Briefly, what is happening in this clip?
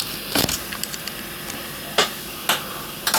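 Light, irregular clicks and taps of a screwdriver and its bits being handled in a plastic bit case, about a dozen in all.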